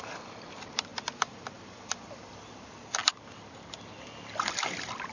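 Small splashes and drips of water at the side of a canoe as a smallmouth bass is released by hand: scattered sharp clicks, with a short louder splash near the end.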